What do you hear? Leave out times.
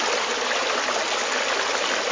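A shallow stream running over rocks in a steady rush of water, with a small cascade close by.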